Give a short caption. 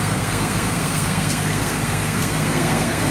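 Steady outdoor background noise with a low, constant hum, of the kind a road or a running machine gives.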